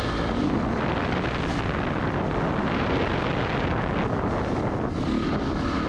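A 2004 Honda CRF250X's single-cylinder four-stroke engine running under way on a dirt trail, heavily buffeted by wind on the helmet camera's microphone, so the engine is mostly buried in steady wind noise.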